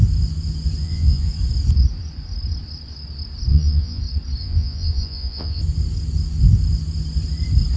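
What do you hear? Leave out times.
Crickets chirping in a steady high trill over a low rumble.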